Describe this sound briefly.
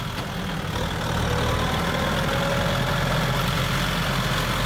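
Farm tractor's diesel engine running steadily as it pulls a load of rice sacks through mud.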